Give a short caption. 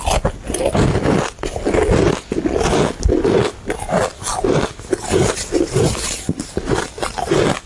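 Refrozen shaved ice coated in matcha powder being bitten and chewed, a dense, continuous run of crisp crunches.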